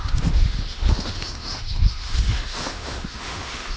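Rural outdoor ambience: an irregular low rumble with a few soft thumps, and faint, quickly repeated high chirps of birds.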